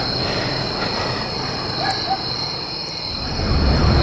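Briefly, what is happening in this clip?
Crickets chirring steadily at night, with a few faint clicks and rustles.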